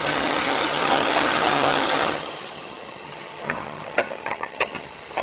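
Metal pump shaft sliding through the cast motor bracket and its carbon bushing, a scraping rush for about two seconds that fades away. Then a handful of sharp metallic clicks and clinks as the parts are handled.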